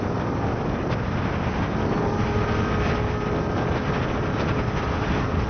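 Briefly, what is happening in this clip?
Two-stroke snowmobile engine running at trail speed, heard from the sled it drives.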